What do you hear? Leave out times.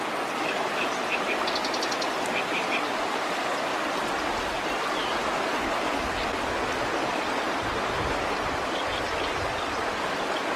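Fast river current rushing steadily.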